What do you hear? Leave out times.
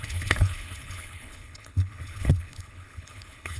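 Mountain bike descending a rough dirt forest trail, heard through a helmet-mounted camera: wind on the microphone and rumble from the bike over the ground, with sharp knocks from bumps.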